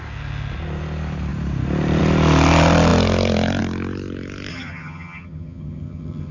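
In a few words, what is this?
dirt bike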